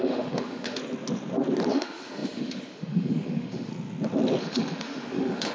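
Wind buffeting the phone's microphone on a moving bicycle: an uneven, gusty low rumble with scattered faint clicks.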